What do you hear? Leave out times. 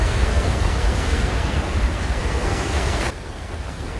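Ocean surf washing against a rock jetty.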